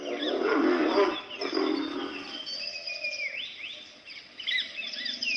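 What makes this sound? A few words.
big cat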